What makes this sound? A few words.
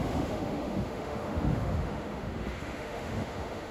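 ocean waves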